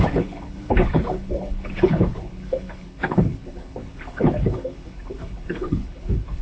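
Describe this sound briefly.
Irregular knocks and taps in a small inflatable PVC fishing boat, over a steady low rumble.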